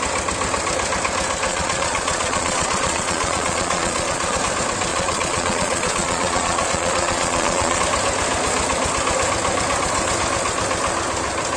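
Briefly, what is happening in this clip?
Horizontal single-cylinder diesel engine of a two-wheeled power tiller running steadily with a fast, even knocking chug while it pulls a loaded trolley.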